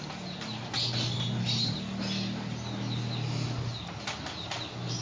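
Small birds chirping faintly in a quick series of short high notes, over a steady low hum, with a few sharp clicks.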